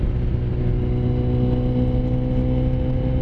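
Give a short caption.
Sport motorcycle engine holding a steady highway cruise, heard from the bike with wind rush underneath.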